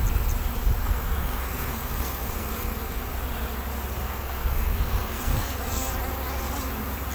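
Honeybees buzzing steadily around an opened hive, with a few low thumps as the hive is handled.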